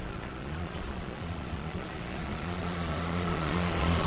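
Street traffic: a motor vehicle's engine running with a steady low hum, growing louder over the last couple of seconds as it draws near.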